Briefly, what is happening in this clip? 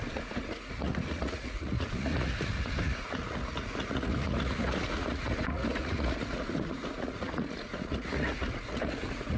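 Bicycle riding noise: tyres rolling and wind buffeting the microphone, a steady noisy rumble with gusty low surges.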